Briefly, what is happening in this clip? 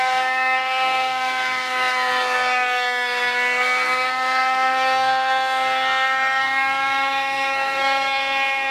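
Electric benchtop thickness planer running with a loud whine over a rush of noise, planing scarfed wooden boat longitudinals down from 5/4 to 3/4 thickness.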